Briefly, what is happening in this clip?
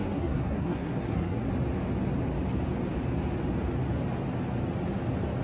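Steady, loud running noise of a cabinet-door spray-painting line, from its air supply and exhaust fans and its roller conveyor.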